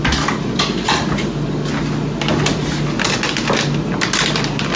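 A plastic bag of steamed cauliflower rice being handled and emptied into a bowl: light crinkling with scattered small ticks, coming thicker a little past halfway.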